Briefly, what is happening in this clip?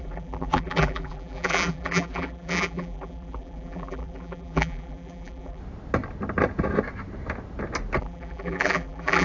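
Ratchet wrench with a 10 mm socket clicking in short runs of rapid clicks, with pauses between runs, as bolts are backed out of a car's dashboard instrument bezel.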